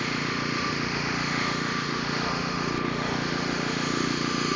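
A steady mechanical hum of an engine or motor running, with an unchanging low drone.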